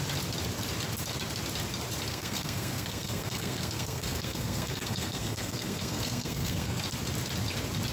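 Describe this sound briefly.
Light rain falling as a storm moves in: steady patter with many scattered drops ticking on nearby surfaces, over a steady low rumble.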